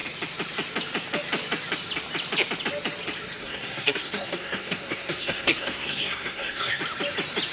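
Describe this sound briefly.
Rainforest insect chorus: a steady high buzzing drone with rapid, dense pulsing.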